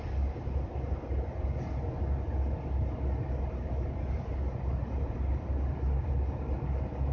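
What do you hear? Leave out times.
A steady low rumble with a faint steady hum above it, and a few faint ticks.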